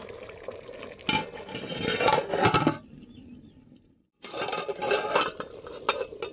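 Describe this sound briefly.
Meat frying in a metal cooking pot, a steady sizzle.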